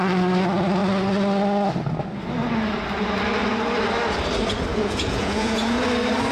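Citroën C3 WRC rally car's 1.6-litre turbocharged four-cylinder engine running hard on gravel, with gravel and dust spraying from the tyres. The sound breaks off abruptly about one and a half seconds in and comes back with the car approaching again, the engine note rising and falling.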